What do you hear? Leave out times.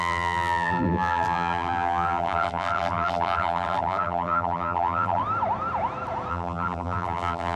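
Fire truck sirens sounding: a slow wail sweeping up and down, switching to a fast yelp, back to a falling wail.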